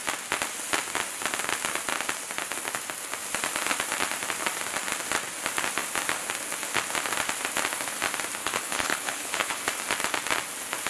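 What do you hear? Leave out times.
Bright Star Wizards Wands hand-held fountain firework burning steadily: a dense hiss of spraying sparks with fine crackling throughout.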